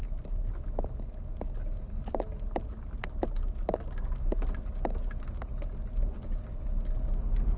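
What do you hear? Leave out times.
Inside a car driving slowly over a rough, cracked concrete road: a steady low rumble of engine and tyres, with irregular clicks and knocks from bumps and rattles.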